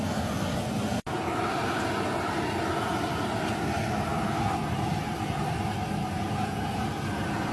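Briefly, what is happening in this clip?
Steady roar of a propane burner under a large crawfish boil pot at a rolling boil.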